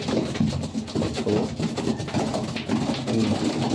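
A flock of racing pigeons flapping their wings and scuffling together on a loft floor, a busy run of wing beats mixed with low cooing.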